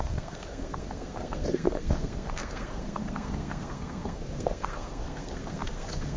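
Shallow seawater sloshing and lapping, with small splashes and trickles as a hand pushes at a stingray in the shallows, over a low rumble of wind on the microphone.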